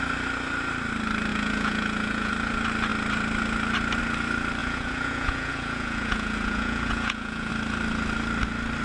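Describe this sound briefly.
Allis-Chalmers HB-112 garden tractor's engine running steadily while driving a 48-inch Sweepster rotary broom through snow, with a steady high whine over the engine note.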